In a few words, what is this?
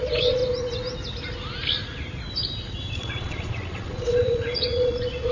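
bird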